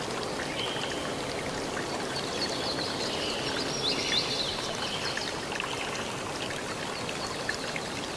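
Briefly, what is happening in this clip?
Waterfall plunging into a rock pool: a steady rush of falling and splashing water, with faint, short, high bird chirps repeating over it.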